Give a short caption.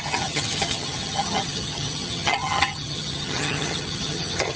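A canister gas stove's burner running with a steady roar under a grill pan.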